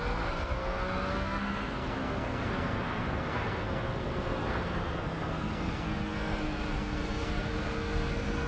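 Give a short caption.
Yamaha MT-09's inline three-cylinder engine running under way.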